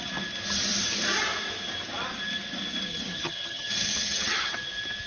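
Hands working at a car's exposed steering column and clock spring, with a few light plastic clicks. Repeated bursts of hissing about a second long stand out, over a faint steady high tone.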